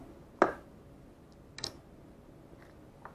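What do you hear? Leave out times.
Pre-made slime pressed and squeezed by hand, giving a series of short, sharp wet pops and squelches.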